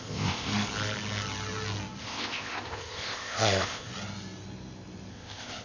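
XLPower Protos 380 electric RC helicopter flying aerobatics: its rotor and motor sound throbs and shifts in pitch as it swoops about. There is a loud swish about three and a half seconds in as it passes close.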